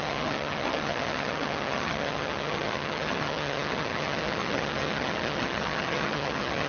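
Ocean surf breaking along the beach: a steady, loud rushing hiss of waves with no clear separate breaks.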